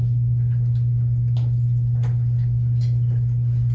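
A loud, steady low hum that holds one pitch without change, with a few faint clicks over it.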